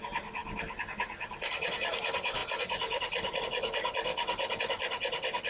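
A dog panting fast and hard, an even rhythm of several breaths a second that grows louder about two seconds in: heavy panting from overheating after being trapped in a hot car.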